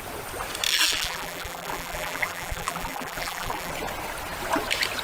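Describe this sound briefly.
River water running over a shallow riffle, steady and fairly faint.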